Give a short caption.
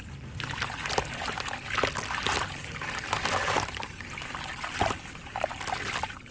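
Dry sand-cement chunk crumbling between the hands, its gritty sand pouring and trickling into a tub of muddy water, with splashing and sloshing as the hands work the wet mud, in irregular bursts with short pauses.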